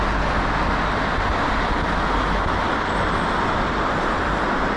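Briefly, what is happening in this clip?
Steady outdoor rushing hiss with a flickering low rumble of wind on the microphone, no distinct events standing out.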